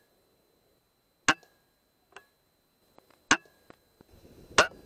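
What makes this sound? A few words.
air rifle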